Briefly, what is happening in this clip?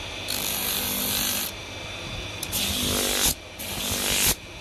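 Electric motor spinning a sanding drum on its shaft with a steady hum, while a wooden spatula is pressed against the drum.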